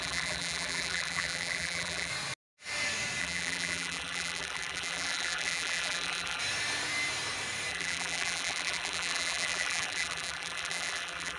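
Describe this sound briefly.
Electric rotary car polisher running steadily with a high, slightly wavering motor whine.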